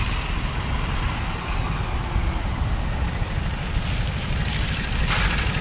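Ducati Desert X motorcycle's 937 cc V-twin engine running as the bike is ridden along, with a steady low rumble under wind rush that swells from about three and a half seconds in.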